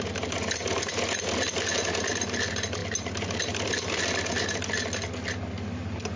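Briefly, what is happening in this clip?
Domestic sewing machine stitching a strip of piping.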